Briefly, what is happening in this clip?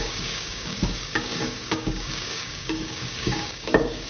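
Cauliflower, bell pepper, onion and chillies sautéing in oil in a metal pan, a steady sizzle.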